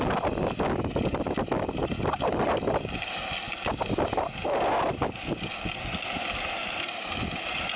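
Battery-powered ride-on toy Jeep driving, its electric motors and gearbox whining steadily and its plastic wheels rolling on concrete, over a constant rushing noise.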